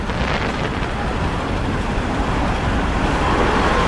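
Steady low outdoor rumble with no bangs, a lull between fireworks bursts, growing slightly louder toward the end.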